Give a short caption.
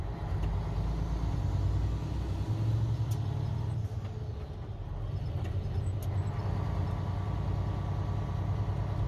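A Mack tri-axle log truck's diesel engine running, heard from inside the cab while driving.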